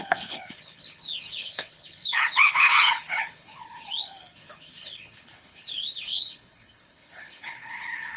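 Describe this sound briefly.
Spices being ground on a flat stone slab with a hand-held grinding stone.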